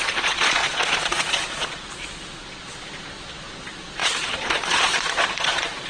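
Plastic shredded-cheese bag crinkling as it is handled and shaken over the pizza, in two spells with a quieter pause of a couple of seconds between them.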